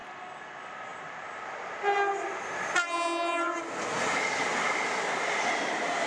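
Two-tone horn of an electric multiple unit: a short higher note about one and a half seconds in, then a longer lower note. The train then passes close by with a loud rushing of wheels on rails and a steady high whine.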